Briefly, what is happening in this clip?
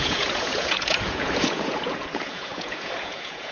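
River current rushing and lapping against a kayak hull, swelling and fading, with two sharp clicks.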